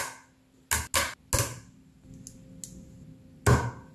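5 mm rod magnets and 10 mm steel balls snapping together with sharp metallic clicks. There are two quick snaps at the start, three more within the next second and a half, a few faint ticks, then a loud snap near the end.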